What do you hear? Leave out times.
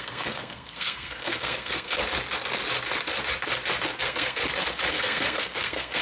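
Plastic cutter grid of a Kellogg's Rice Krispies Treats Maker being pressed and worked down through Rice Krispies treats in its plastic pan.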